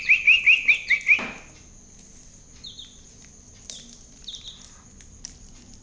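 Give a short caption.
Young chicks peeping faintly with short high cheeps throughout.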